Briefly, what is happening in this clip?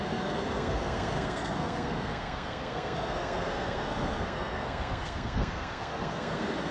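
Wind rushing over an onboard camera microphone as the slingshot ride capsule swings high in the air, coming in uneven gusts with several stronger swells.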